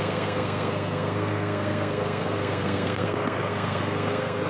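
Honeybees buzzing around the hive entrances, mixed with the steady hum of a distant lawn mower engine. A few faint clicks come about three seconds in.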